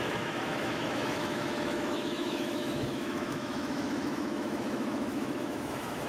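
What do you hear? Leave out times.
Model train running along the layout track toward and past the camera.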